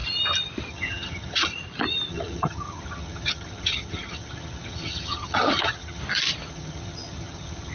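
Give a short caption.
Steady high-pitched drone of insects.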